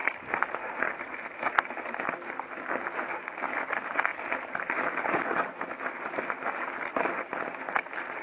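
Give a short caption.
Mountain bike rolling over a rough, stony trail: a steady dense crackle of tyres on gravel mixed with the frame and components rattling, full of small clicks.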